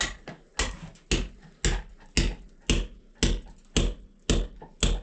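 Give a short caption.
Wooden pestle pounding in a tall wooden mortar.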